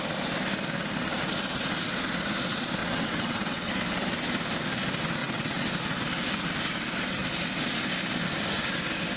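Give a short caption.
Eurocopter EC130 B4 helicopter running on the ground after start-up, its Turbomeca Arriel turboshaft and rotor giving a steady, unchanging rush with a thin high whine over it.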